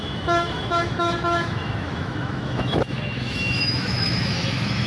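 A vehicle horn tooting four times in quick succession over steady street traffic noise, with a single sharp click about three seconds in.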